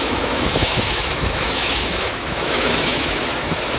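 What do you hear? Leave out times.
Automatic rollover car wash at work: rotating brushes scrubbing a car amid spraying and splashing water, a steady wet rushing with repeated surges.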